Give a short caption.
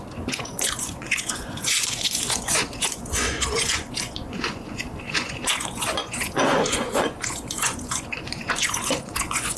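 Close-miked biting and chewing of crispy fried snacks.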